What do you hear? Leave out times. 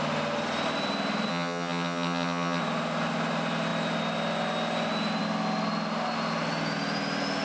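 Triple-turbo dually pickup's engine running hard on a chassis dyno, with a high turbo whistle over the engine note.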